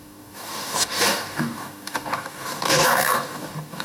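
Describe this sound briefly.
Plastic cable ties being pulled tight around a stack of mobile phones: short ratcheting zips.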